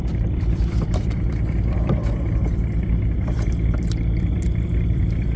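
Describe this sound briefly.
Small fishing boat's engine running at higher throttle.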